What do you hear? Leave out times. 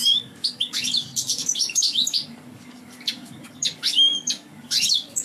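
European goldfinch singing.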